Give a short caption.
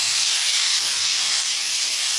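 Cucumber, pork and vegetables sizzling steadily in a hot oiled wok as they are stir-fried with a wooden spatula.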